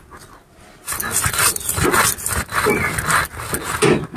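Stone roller being rubbed back and forth over dried red chillies and whole spices on a flat grinding stone (shil-nora), crushing them with rough scraping and crackling strokes that start about a second in.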